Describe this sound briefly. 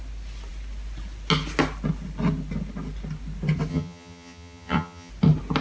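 Plastic Lego Technic beams, pins and gears clicking and knocking against each other and a wooden tabletop as they are handled and set down.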